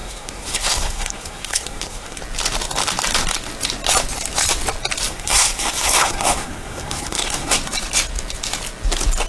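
Silver foil wrapper of a 2022 Topps Tier One baseball card pack being torn open and crinkled by hand, with soft, irregular crackling throughout.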